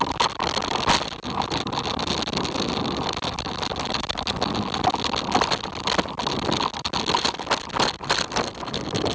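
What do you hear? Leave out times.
Riding fast down a rough, rutted dirt trail: a loud, constant rush of noise with continual rattling and knocks over the bumps.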